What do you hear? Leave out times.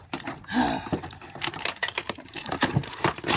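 Doll packaging being wrestled open by hand: the plastic insert and cardboard box crinkle, click and rattle in quick irregular bursts.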